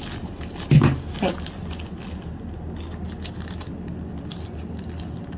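Small plastic wrapper crinkling and rustling as fingers work at it to get a USB-C cable out, with one louder rustle about half a second in and then faint scattered crinkles.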